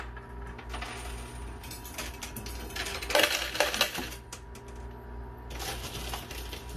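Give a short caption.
Quarters clinking and dropping in a coin pusher arcade machine, a dense run of small metallic clicks.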